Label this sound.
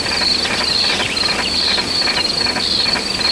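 cricket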